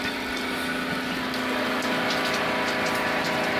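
A steady mechanical hum of several even tones from a running machine or motor, growing slightly louder, with a few faint clicks.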